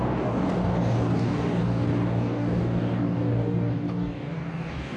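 Car engines running as cars drive through traffic, a steady engine drone over road noise that drops slightly about four and a half seconds in.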